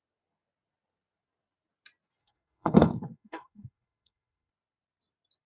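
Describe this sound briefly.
Hand tools and small plastic model kit parts handled on a desk cutting mat.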